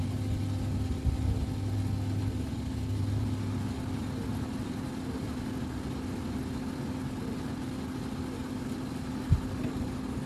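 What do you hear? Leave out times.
Small drum coffee roaster running with the flame off, its drum turning the freshly roasted beans to cool and even them out.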